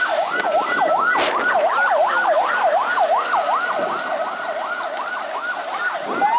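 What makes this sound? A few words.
siren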